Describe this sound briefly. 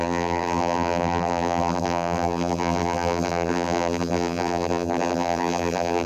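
Freight train cars passing close by: steady, loud rolling noise of steel wheels on the rails from a string of hopper cars.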